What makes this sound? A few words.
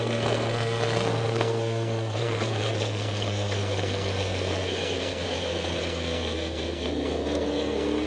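race car engine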